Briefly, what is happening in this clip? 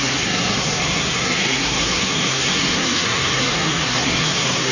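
Wood-Mizer LT35 band sawmill running steadily under load, its engine humming evenly while the band blade saws lengthwise through a fir log.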